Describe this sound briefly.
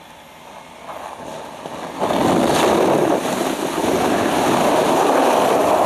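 Off-road vehicle driving through snowy, water-filled ruts, heard as a steady rumble of sloshing and ride noise.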